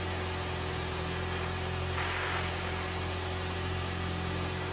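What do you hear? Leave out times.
Percussive massage gun motor running steadily while its head hammers a car's carpet floor mat, beating dirt loose, with a vacuum cleaner's steady suction hiss alongside.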